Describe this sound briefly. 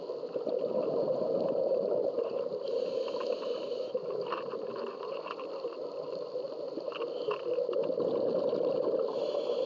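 Scuba diver breathing through a regulator underwater.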